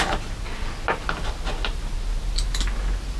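Sharp clicks and taps of a hand tool against the plastic air filter cover of a lawnmower engine as a socket is tried on the cover's fastener: two loud clicks near the start, then scattered lighter ones.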